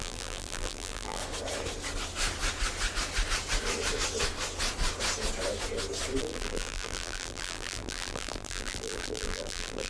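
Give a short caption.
A 2.5-inch bristle brush scrubbing back and forth across a canvas wet with oil paint, blending the color in quick repeated strokes.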